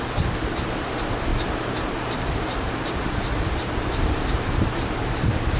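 Orange felt-tip marker scratching across paper in quick, short, evenly repeated strokes, about four a second, as it draws fine hatched lines.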